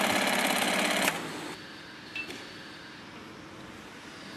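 Industrial bag-closing sewing head on a sack sealing machine running at speed, a loud rapid even stitching chatter that stops about a second in. After it, only a low steady machine background with a faint click remains.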